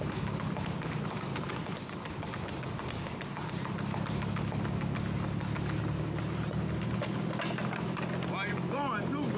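Shod hooves of a gaited horse striking asphalt in a quick, even clip-clop as it singlefoots along the road, over a steady low hum from a vehicle engine. A voice comes in near the end.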